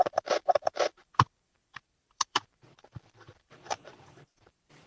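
Small clicks and taps of RC shock-shaft parts being handled and fitted together by hand: a quick run of them in the first second, then a few scattered single clicks.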